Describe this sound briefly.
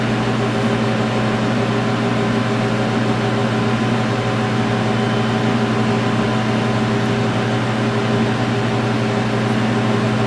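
A room heater running: a steady, unchanging hum over an even hiss.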